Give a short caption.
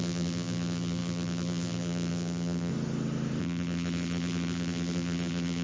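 Grillo Climber 9.21 ride-on mower's engine running steadily under load while it mows tall grass on a slope.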